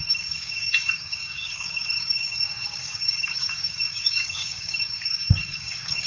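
Steady high-pitched insect chorus, with a single dull thump about five seconds in.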